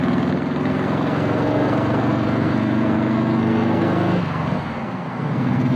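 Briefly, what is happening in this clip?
Car engine and road noise heard from inside the cabin.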